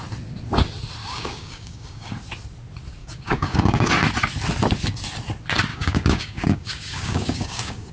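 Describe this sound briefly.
Pages of a large paper photo book being turned and handled: repeated paper rustles and flaps at an uneven pace, with short pauses between turns.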